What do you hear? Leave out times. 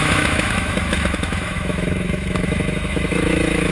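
Dirt bike engine running under load on a rough trail, its revs rising and falling with the throttle, with clatter and scraping from the bike over rocks and ruts.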